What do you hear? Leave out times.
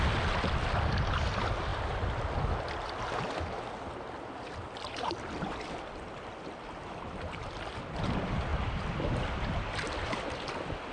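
River water rushing and splashing through riffles around a kayak's hull, with wind buffeting the microphone.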